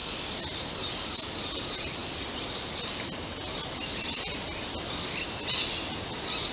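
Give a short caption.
Birds chirping in bushland.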